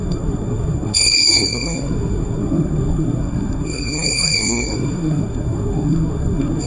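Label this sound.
owl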